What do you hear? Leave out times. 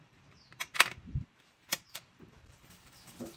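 Handling noises from a disassembled, corroded phone: short clicks, scrapes and crackles of its metal casing and parts under gloved hands, in a few brief clusters with quiet stretches between.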